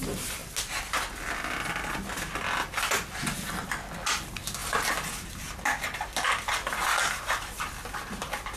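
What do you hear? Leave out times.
Hands handling and opening accessory packaging: irregular small clicks, taps and rustles, scattered throughout.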